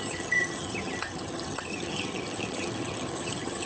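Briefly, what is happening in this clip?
Small songbirds chirping in many short calls.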